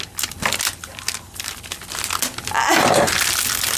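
Product packaging being handled and pulled open: crinkling and rustling with scattered sharp clicks, loudest about three seconds in.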